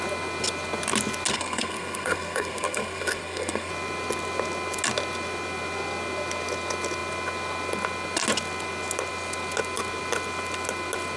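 Scattered light clicks and taps at irregular intervals, some in quick pairs, as fingers and tweezers handle and press down the fine wires of mini LED string lights on an MDF board.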